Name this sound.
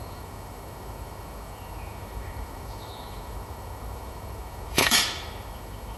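air rifle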